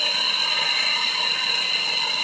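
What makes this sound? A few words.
gas torch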